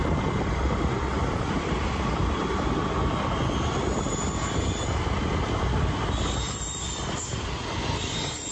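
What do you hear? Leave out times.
Motorbike running at steady road speed.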